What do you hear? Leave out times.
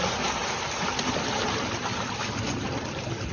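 Water rushing and splashing in a steady, dense wash, with small scattered clicks, as fish are released into the water.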